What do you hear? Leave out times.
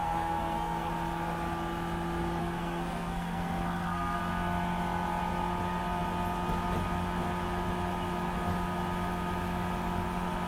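JR 475-series express-type EMU (motor car KuMoHa 475-42) running, heard from inside the car's vestibule: MT54 DC traction motors and 19:80 gearing whining over steady rail rumble. The whine holds several steady tones, some of them drifting slowly higher as the level rises slightly.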